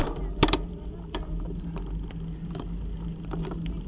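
Riding noise from a road bicycle: a steady low hum of tyres and wind, with sharp clicks and rattles from the bike and its rear-mounted camera, the loudest twice near the start.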